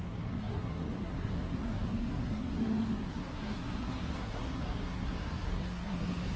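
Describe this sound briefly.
Steady low rumble of road traffic, with vehicle engines running by.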